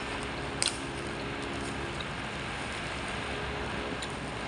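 Plastic fork and spoon clicking against a plate while eating, with one sharp click about a second in and a few fainter ticks later, over a steady background hiss.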